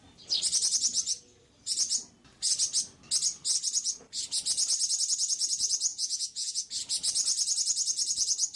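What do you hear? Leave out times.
Flamboyan songbird singing.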